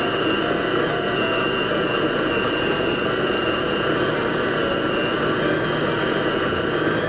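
Food processor motor running at speed, a loud steady whine as its blade minces raw red sea bream into paste; it cuts off suddenly near the end.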